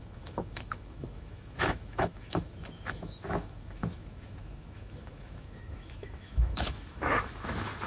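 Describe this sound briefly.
Metal spoon scooping food out of an aluminium foil packet: scattered soft crinkles of foil and scrapes of the spoon.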